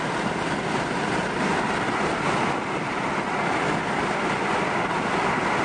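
Chevrolet Camaro SS's 6.2-litre V8 running steadily at freeway speed, with tyre and wind noise, heard from inside the cabin.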